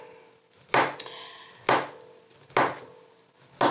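Copper Chef kitchen knife slicing through banana onto a tabletop: five sharp knocks, about one a second, each with a brief ring.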